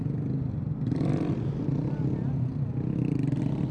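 Honda Grom's 125 cc single-cylinder engine idling steadily through its stock exhaust.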